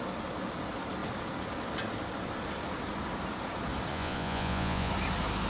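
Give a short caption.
Sprinter van's engine running at low speed as the van creeps slowly onto a rollback's steel deck.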